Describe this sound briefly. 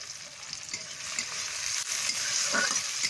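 Chopped onion sizzling in hot oil in an aluminium kadai.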